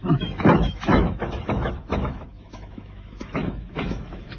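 A door being handled and closed: about ten knocks and thuds at uneven spacing.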